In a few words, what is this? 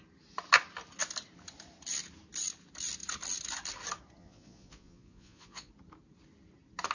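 ratchet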